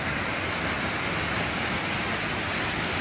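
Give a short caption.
Waterfall pouring over rock into a plunge pool: a steady, unbroken rush of falling water.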